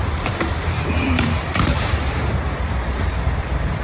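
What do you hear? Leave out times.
Handling noise as a fisherman works with a blue catfish and his rod: a few scattered clicks and knocks over a low rumble.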